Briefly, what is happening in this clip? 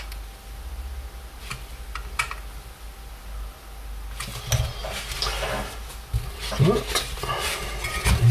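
Small clicks and taps of tiny screws and a precision screwdriver against a plastic model panel, with parts and bags being handled.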